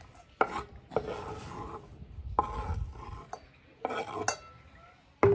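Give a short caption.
Kitchen knife chopping an onion on a wooden cutting board.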